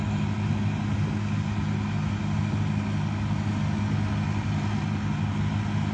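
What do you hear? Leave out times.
Tractor diesel engine running steadily as it pulls a plough through the ground.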